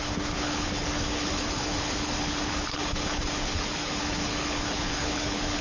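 CNC router spindle running a 3/8-inch compression spiral bit through a sheet, routing a dado: a steady noisy hiss with a steady hum under it. A brief click about two and a half seconds in.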